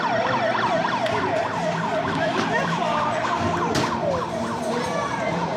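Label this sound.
siren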